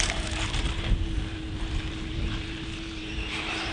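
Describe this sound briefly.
Losi Promoto MX 1/4-scale electric RC motorbike driving over gravel and grass, its brushless motor whine rising and falling in pitch with the throttle. A heavy low rumble of wind on the microphone lies underneath and is the loudest part.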